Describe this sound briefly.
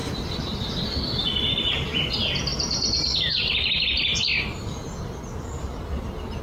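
A songbird singing two phrases of quick, repeated high notes.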